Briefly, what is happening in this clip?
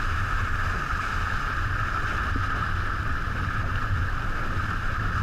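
Steady rush of wind and water past a 49er skiff sailing at about 11 to 12 knots, a continuous hiss over a low, fluttering wind rumble.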